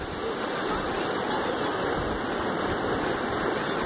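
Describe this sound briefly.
Ocean surf breaking and washing up the shore, a steady rushing.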